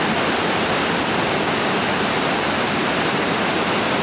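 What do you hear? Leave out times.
A creek waterfall cascading over granite ledges and boulders: a loud, steady rush of falling water.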